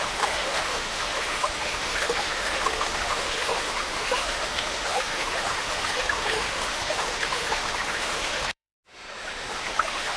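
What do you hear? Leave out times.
Stream water running in a steady babble.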